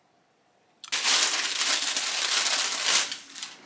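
Crunching of a crispy fried plantain chip being bitten and chewed close to the microphone. The dense, crackly crunching starts suddenly about a second in and lasts about two and a half seconds.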